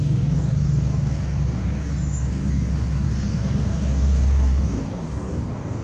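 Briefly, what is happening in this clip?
Road traffic.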